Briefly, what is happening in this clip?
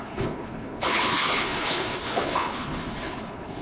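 Refrigerator ice dispenser running.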